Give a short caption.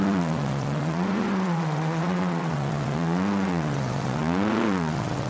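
A sustained drone tone run through the Woozy effects pedal.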